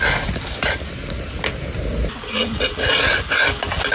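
Metal tongs lightly clicking and scraping against a tawa as a stuffed paratha is turned over, a few sparse sharp clicks with short scratchy rustles between them.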